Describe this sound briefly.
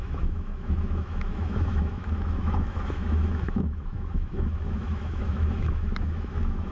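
Water rushing and splashing past the hull of a Weta trimaran under sail, with a steady low rumble of wind buffeting the microphone.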